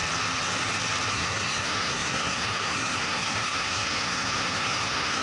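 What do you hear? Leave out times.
Motorcycle engine held at steady high revs while cruising at speed, under heavy wind rush on a bike-mounted camera.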